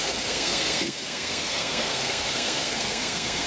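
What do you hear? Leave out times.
Street traffic on a slushy winter road: a steady, loud hiss of car tyres on wet slush, with passing vehicles.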